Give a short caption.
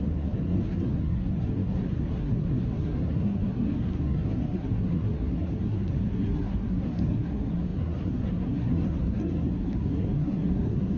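Cabin noise of an Airbus A320 on final approach: steady engine and airflow noise heard from inside, mostly low-pitched and even, with no change.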